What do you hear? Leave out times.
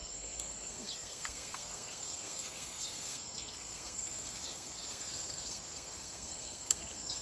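Outdoor field ambience.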